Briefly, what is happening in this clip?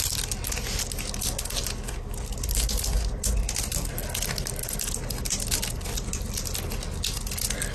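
Crackle slime squeezed and pulled apart by hand: its cracked shell crackles in many small, irregular crunches as the soft clay inside stretches and tears.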